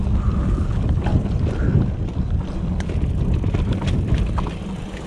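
Mountain bike descending a rough trail: wind buffeting the microphone, with the frame and parts rattling and clicking over bumps.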